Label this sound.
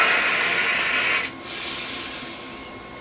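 breathing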